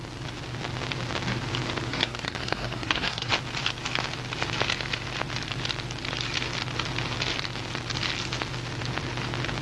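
Steady crackling and hiss over a low hum: the surface noise of an old, worn film soundtrack. There are denser patches of crackle about three to five seconds in and again later.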